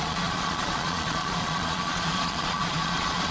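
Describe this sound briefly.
Railway train.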